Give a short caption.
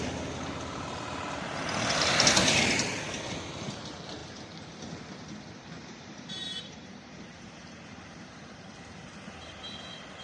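Small four-wheeled mini trucks driving past one after another, the engine and tyre noise of each swelling as it comes close and fading as it goes, about seven passes in all.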